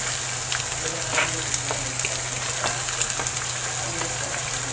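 Chicken, liver, hot dog and onions sizzling in a nonstick frying pan: a steady frying hiss with scattered small pops and crackles, over a steady low hum.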